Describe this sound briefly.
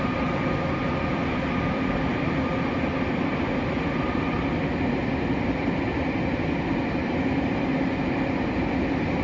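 Nagoya subway 6050-series train heard from inside the car.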